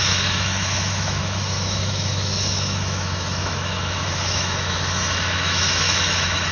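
Heavy diesel engine running steadily at an even speed, a deep unchanging hum with no revving.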